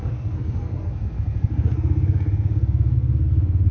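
A small engine running steadily, with a fast, even low pulse.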